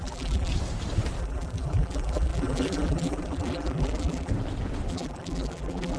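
Wind buffeting the microphone in a steady low rumble, with scattered light ticks of water spattering.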